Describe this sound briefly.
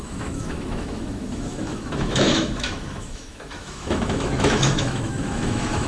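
BT Staxio electric pallet stacker being driven over a trailer's metal checker-plate floor with a tall stack of plastic pallets on its forks: a steady rumble and rattle of wheels and load.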